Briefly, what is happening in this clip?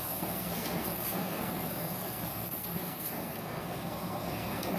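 Niagara SC2-200 200-ton mechanical punch press running, a steady low mechanical hum and clatter with scattered short clicks.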